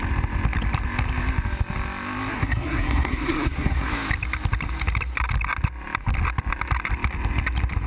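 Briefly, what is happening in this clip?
ATV engine running as it is ridden along a dirt trail, its pitch rising and falling several times as the throttle opens and eases. Frequent short knocks and rattles run through it.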